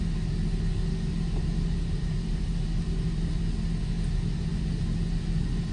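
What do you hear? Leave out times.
Steady low drone of a ship's running machinery.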